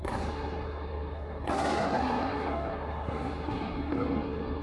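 Badminton rally in a sports hall. There is a sharp racket hit about a quarter second in, then a much louder crack about a second and a half later that rings on in the hall's echo, all over a steady low hum.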